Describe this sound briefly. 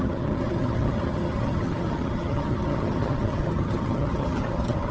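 RandstadRail light-rail tram running between stops: a steady rumble of wheels on the rails.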